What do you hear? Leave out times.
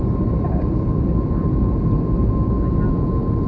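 Steady cabin noise inside an Airbus A321 in flight: the even rumble and rush of engines and airflow, with a thin steady whine held above it.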